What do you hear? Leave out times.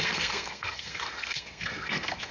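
Red foxes eating treats right at the microphone.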